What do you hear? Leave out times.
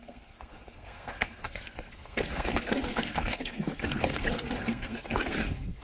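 Mountain bike riding fast down a dry, dusty dirt trail: tyres crunching over dirt and stones, with the bike rattling and knocking over bumps.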